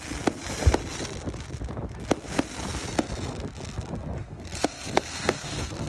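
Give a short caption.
Aerial fireworks display: shells bursting in irregular sharp bangs, a dozen or more, with a few stretches of hiss between them.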